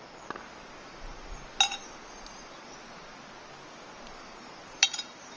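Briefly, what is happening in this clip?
Small river stones dropped by hand into a black metal frying pan, each landing with a sharp clink and a short metallic ring.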